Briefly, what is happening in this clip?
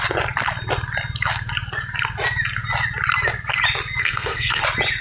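Close-miked eating by hand: wet chewing and mouth smacks, with fingers squishing and mixing soft food such as poori, idli and vada masala on a plate, in a run of short clicks and smacks with louder bites now and then.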